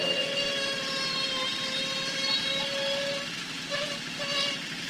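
Well-drilling rig's small engine running steadily, with a whining note over a fast low chug.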